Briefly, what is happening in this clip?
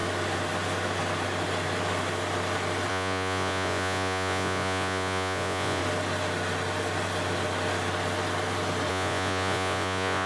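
Truck-mounted borewell drilling rig running under a steady, loud engine drone.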